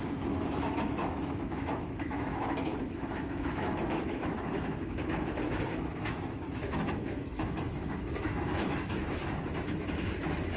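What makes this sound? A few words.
freight train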